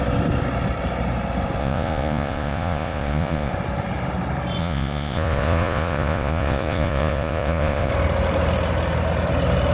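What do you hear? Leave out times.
Heavy diesel engine running steadily with a low, even drone.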